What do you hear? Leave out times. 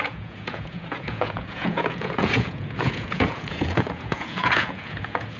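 Irregular knocks, taps and scrapes of a plastic-and-metal solar LED floodlight and a cardboard box being handled, over a steady low background hum.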